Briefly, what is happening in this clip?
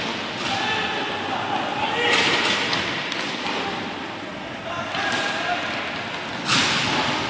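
Inline hockey game sound: players' shouts and calls over arena noise, with several sharp knocks of sticks and ball against the floor and boards.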